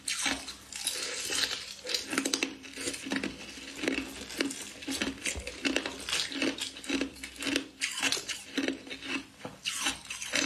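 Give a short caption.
Thin ice being bitten, chewed and broken apart close to the microphone.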